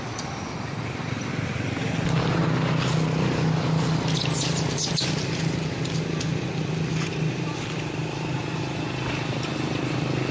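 Steady hum of a running motor vehicle engine that comes up about two seconds in and holds, with a few sharp clicks near the middle.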